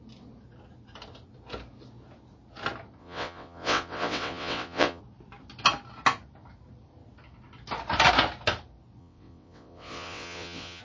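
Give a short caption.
Clicks, knocks and rattles of a laser printer's plastic covers and metal frame being handled and taken apart by hand.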